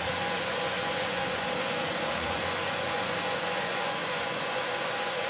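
Steady hum with two steady whining tones over a background hiss, unchanging throughout.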